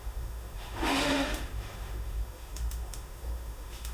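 A few faint computer mouse clicks over a steady low hum from the recording microphone, with a short breathy rush of noise about a second in.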